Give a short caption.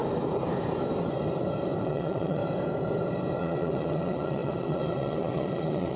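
Propane forge burner running with a steady, even rush of flame while steel nail stock heats inside.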